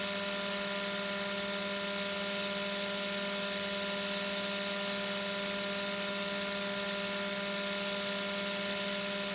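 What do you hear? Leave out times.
Steady electrical hum made of several constant tones, over an even hiss, unchanging throughout, with no bird calls or other events.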